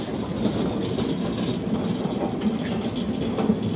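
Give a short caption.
Sawmill log carriage rolling along its rails under a heavy log, a steady rumble with scattered small clatters.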